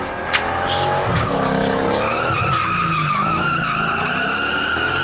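Toyota Mark II drifting through an uphill hairpin: the engine revs up and down while the rear tyres squeal in a long, steady screech that sets in about one and a half seconds in and holds.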